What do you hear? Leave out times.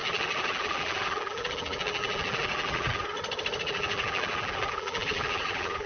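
Wood lathe running with a turning tool cutting the spinning wood.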